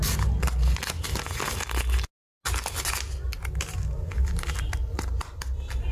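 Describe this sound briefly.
Tape-covered paper crinkling and rustling as hands squeeze a paper squishy and open a paper blind bag, a dense run of small irregular crackles over a low rumble.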